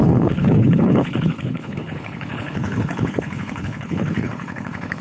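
Wind buffeting the microphone, heaviest in the first second or so, then easing, over a steady low hum.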